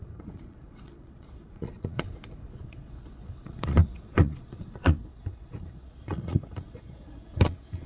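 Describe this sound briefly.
Plastic pry tool clicking and scraping against a dashboard tweeter grille and its surround as the grille is levered out of the dash.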